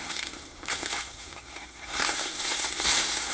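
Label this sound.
chopping wood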